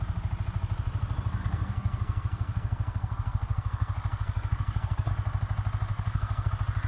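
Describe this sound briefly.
Yamaha R15 V3 BS6's 155 cc single-cylinder engine idling steadily, heard close to the exhaust.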